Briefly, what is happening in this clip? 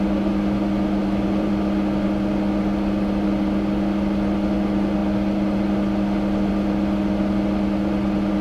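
Steady electric hum of running workbench equipment: a constant low tone with a higher overtone over a light hiss, unchanging throughout.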